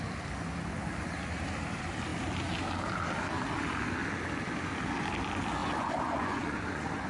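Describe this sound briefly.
Street traffic: cars passing one after another over a steady low rumble.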